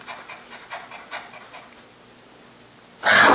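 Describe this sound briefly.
A small dog panting faintly in quick, even breaths.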